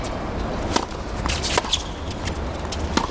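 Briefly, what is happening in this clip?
Tennis rally on a hard court.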